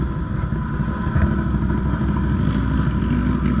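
ATV engine running steadily at low revs, rising slightly in pitch near the end.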